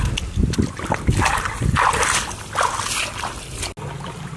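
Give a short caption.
Muddy water being bailed out of a shallow dammed ditch with a plastic bucket.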